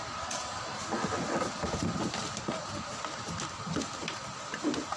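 Irregular knocks, clicks and rattles of a CRT TV circuit board and its wiring being handled and fitted back into the set's chassis, over a steady background noise.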